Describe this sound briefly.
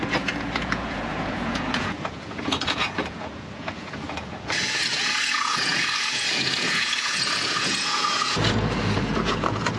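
Hand and tool work on a diesel heater installation under a van.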